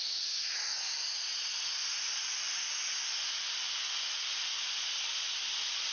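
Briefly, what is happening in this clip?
CO2 venting through the exhaust valve of a CO2 fill station, purging a small on-off valve CO2 tank: one loud, steady, high hiss that cuts off just as it ends. This is the purge stage that chills the tank before filling.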